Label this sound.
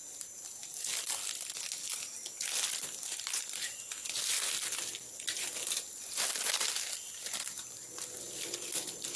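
rustling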